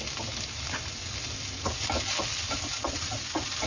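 Chopped ginger, garlic and red chili sizzling in hot oil in a nonstick wok, a steady hiss. From about one and a half seconds in, a spatula stirs them with a run of short scraping strokes against the pan.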